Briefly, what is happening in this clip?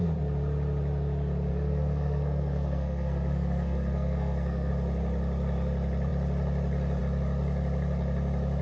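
McLaren Artura's 3.0-litre twin-turbo V6 starting up.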